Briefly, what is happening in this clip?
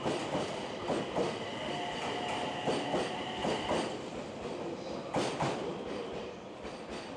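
SAT721-series electric train pulling out of the station. Its traction motors whine, rising in pitch as it picks up speed, while the wheels click over the rail joints.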